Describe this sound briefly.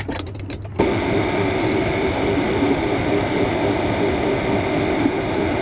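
A metalworking machine drilling a hole in a metal tool-holder block.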